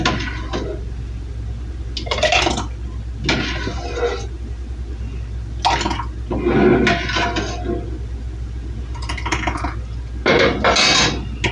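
Metal ladle scraping and clinking against the inside of a stainless pot as hot raspberry-peach jam is scooped into a plastic canning funnel on a jar: a string of short scrapes and knocks, with the loudest clatter near the end.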